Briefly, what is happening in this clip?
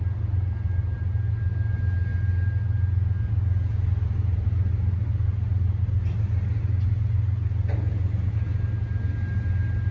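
Steady low road rumble of a moving car, heard from inside the cabin, with a few faint clicks.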